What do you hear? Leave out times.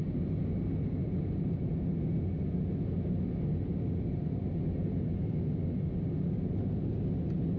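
Steady cabin noise inside a jet airliner climbing after take-off: an even, low rumble of engines and rushing air, with a faint steady whine above it.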